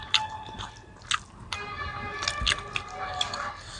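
Chewing and mouth sounds of people eating a rice-and-curry meal with their hands, with a few sharp clicks and smacks.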